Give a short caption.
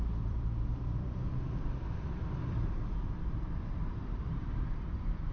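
Inside the cabin of a Ford EcoSport pulling away and accelerating.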